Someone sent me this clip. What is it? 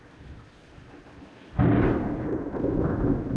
Sound effects > Natural elements and explosions
Distant Thunder Denoised 01
A distant thunder strike that was recorded on a Blue Yeti Pro XLR in Stereo Mode, denoised using RX 11.